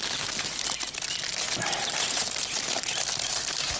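Dry wrapping crackling and rustling as it is twisted by hand around elephant food parcels of boiled wheat and salt, a dense run of small crinkling clicks.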